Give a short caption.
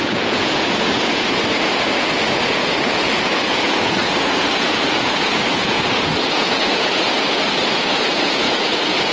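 Steady rushing hiss without rhythm or pitch.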